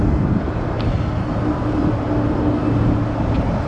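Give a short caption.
Airport ambience: a steady low rumble of aircraft and ground traffic.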